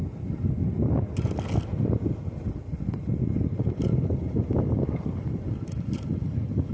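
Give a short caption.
Wind buffeting the microphone and tyre rumble on asphalt from a Lectric e-bike being ridden steadily, with scattered light clicks and rattles.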